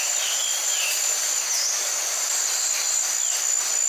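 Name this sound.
insect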